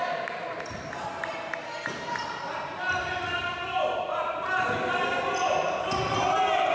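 Basketball being dribbled on a sports-hall floor, a steady run of bounces about two or three a second, with players' voices ringing in the large hall and getting louder near the end.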